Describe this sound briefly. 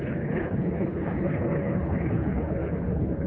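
A passing aircraft's engine drone.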